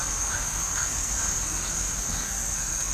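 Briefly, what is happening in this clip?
Outdoor background: a steady high-pitched whine over low rumbling noise.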